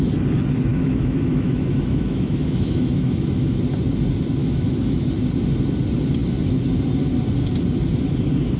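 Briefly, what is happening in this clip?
Cabin noise inside a Boeing 737 airliner in flight: a steady, deep rush of engine and airflow noise that does not change.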